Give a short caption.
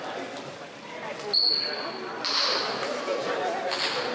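Basketball being dribbled and sneakers squeaking on a hardwood gym floor, with shouting voices echoing in a large gym.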